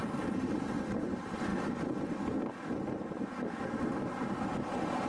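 Steady wind rush on the microphone of a camera riding along on a road bicycle at speed, with a light knock or two about halfway through.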